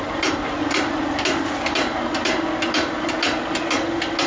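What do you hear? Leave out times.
A passing train's rumble fades away.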